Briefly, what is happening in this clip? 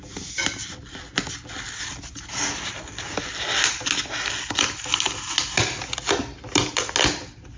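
Adhesive tape seal being picked at and peeled off a cardboard box.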